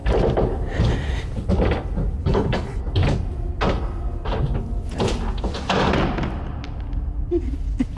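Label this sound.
thuds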